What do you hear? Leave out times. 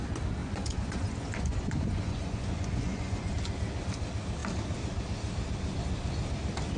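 Concrete mixer machine's engine running steadily in a low hum, with a few sharp knocks and scrapes of shovels working wet concrete.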